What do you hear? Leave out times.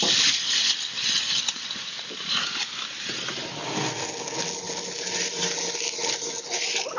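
Beef sizzling as it sears on a hot flat-top griddle, a steady loud hiss that starts suddenly as the meat goes down and dips briefly when it is turned with tongs.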